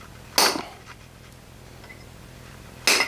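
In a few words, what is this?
hammer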